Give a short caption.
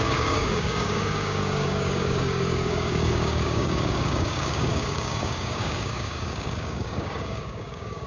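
Mini bike's small four-stroke engine running hard under way, with steady road and wind noise. The engine's pitch climbs as it accelerates.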